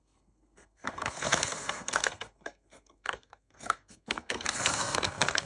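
Paper wrapper of a fire log crinkling and rustling as a hand squeezes and pulls at it, in two long bursts with scattered sharp crackles between.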